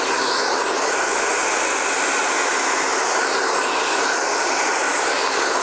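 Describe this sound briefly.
Handheld hair dryer running steadily at full blast, a constant rush of air with a steady whine in it.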